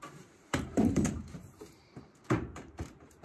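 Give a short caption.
Front-load dryer door knocking and clicking as it is worked loose from the clips that hold it in place and lifted off; a few sharp knocks.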